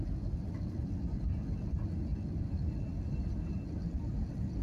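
Steady low rumble of engine and airflow noise heard inside the cabin of an Airbus A320neo airliner descending on approach to land.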